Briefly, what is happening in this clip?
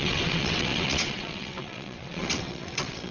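Scania OmniCity city bus heard from inside the passenger saloon while under way.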